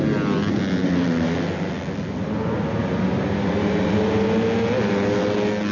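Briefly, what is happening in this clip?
A pack of Yamaha Jupiter underbone race motorcycles, small four-stroke single-cylinder engines, passing at high revs through a corner. Several engines are heard at once, their pitches rising and falling as the riders brake, shift and accelerate away, the sound swelling with each passing group.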